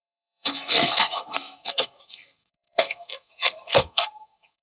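Knife blade slicing through the taped end of a cardboard box: a burst of scratchy cutting and crackling cardboard, then a run of short sharp scrapes and clicks, the loudest a knock about four seconds in.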